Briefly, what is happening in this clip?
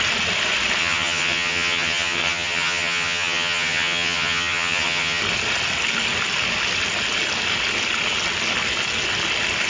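Milkfish and Spanish mackerel pieces deep-frying in a pan of hot oil: a steady, even sizzle.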